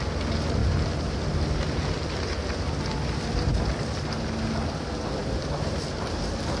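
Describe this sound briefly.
Steady outdoor city background noise: a low rumble of distant traffic with an even hiss over it.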